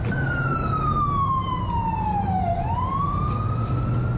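Emergency vehicle siren wailing: its pitch falls slowly for about two and a half seconds, then rises again, over a steady low rumble of traffic.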